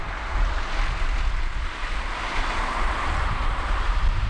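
Boeing 747-400 jet noise on the landing rollout, a steady rush that swells about halfway through and then eases, with wind rumbling on the microphone.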